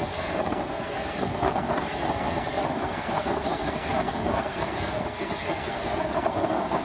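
A long freight train's open-top hopper cars rolling past: a steady rumble and rattle of steel wheels on the rails, with a few short clicks.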